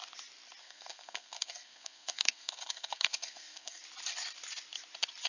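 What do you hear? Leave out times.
Steel chisel scraping hardened old glue off a wooden chair tenon.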